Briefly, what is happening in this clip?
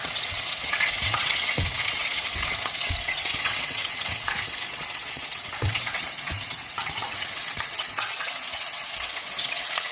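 Flour-dredged chicken pieces frying in hot oil in a pot, a steady sizzle throughout. Occasional short knocks of utensils and handling break through it.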